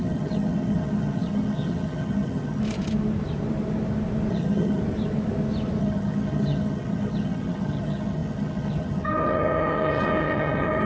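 NJ Transit commuter train approaching with a steady rumble, then its horn sounds a long, loud chord of several notes about nine seconds in.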